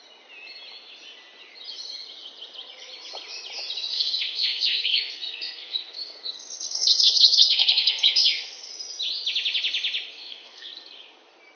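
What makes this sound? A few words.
bird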